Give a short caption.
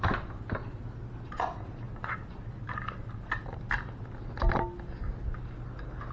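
Sharp clicks and knocks at irregular intervals from a toy gun being handled and worked, over a steady low hum.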